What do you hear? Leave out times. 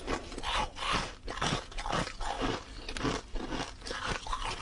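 Teeth biting into and chewing a disc of refrozen foam ice.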